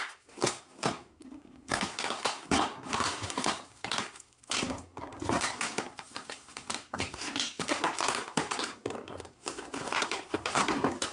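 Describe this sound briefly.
Thin plastic 2-litre PET bottle crinkling and clattering in irregular crackly bursts as a Shiba Inu bites and noses it across a wooden floor.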